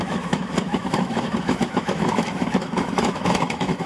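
A ride-on toy truck converted to radio control, with its 2150kv brushless electric motor and plastic drivetrain running as it drives over grass. A steady, rattly clatter made of many small clicks.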